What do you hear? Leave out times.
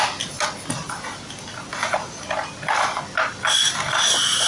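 Soft plastic clicks and taps of a toy screwdriver turning a plastic screw into a take-apart toy truck.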